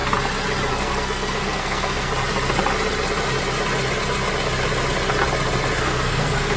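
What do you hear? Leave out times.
Peugeot 306's 1.8-litre XU7JP four-cylinder petrol engine idling steadily, driving its belt-driven hydraulic power-steering pump, while the steering is turned back and forth to test the freshly rebuilt rack after refilling with ATF.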